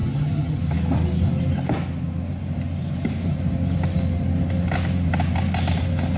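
Komatsu PC210 excavator's diesel engine running steadily under load as it crawls through deep mud, with a steady high whine over the engine note. A sharp knock about one and a half seconds in and a run of clanks near the end.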